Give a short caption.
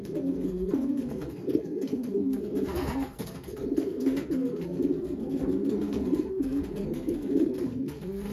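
Many racing pigeons cooing at once: a dense, continuous chorus of low, overlapping coos with no gaps.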